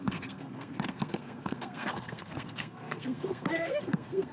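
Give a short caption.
Pickup basketball game on an outdoor asphalt court: scattered thuds of the ball bouncing and sneaker footsteps running, with players' voices and shouts coming and going.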